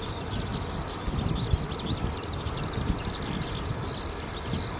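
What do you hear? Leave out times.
Insects chirping and trilling steadily in grassland, with a steady high-pitched hiss above them.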